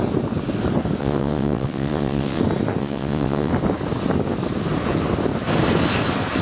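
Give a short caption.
Southwest Boeing 737's CFM56 jet engines spooling up on the runway.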